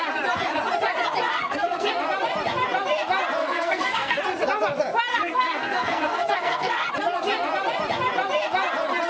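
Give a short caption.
A crowd of many people yelling and shouting over one another during a scuffle, a dense, unbroken mass of voices.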